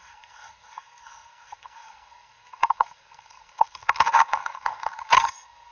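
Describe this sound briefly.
Underwater scrubbing of a brass ship's propeller with large stiff abrasive pads to strip concretion.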